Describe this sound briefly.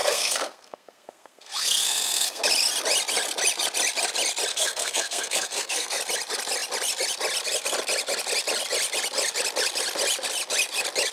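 Electric motor and gear drivetrain of an Axial RC scale crawler whirring as it drives.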